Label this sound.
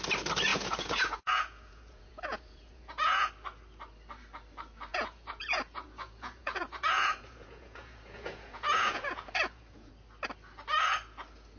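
chicken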